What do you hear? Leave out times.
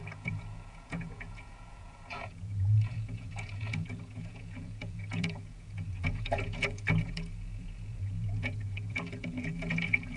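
Water splashing and slapping against the hulls of a Mini40 RC trimaran under sail through chop, heard close up from a camera mounted on the boat.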